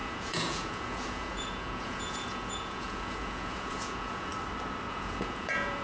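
Steady machine hum with a few faint steady tones, broken by two sharp knocks, one under half a second in and one near the end, the second with a brief metallic ring: baumkuchen rings and cardboard bases being handled against a stainless steel counter.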